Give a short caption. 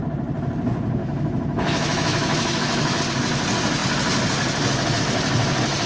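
Citrus grading machine running: its motor-driven conveyor and rotating perforated sizing drums make a steady mechanical noise with a low steady hum as the fruit pass through.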